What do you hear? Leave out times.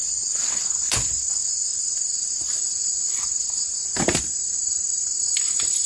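Steady high-pitched chorus of insects, with a few scattered sharp knocks or clicks, three of them loud.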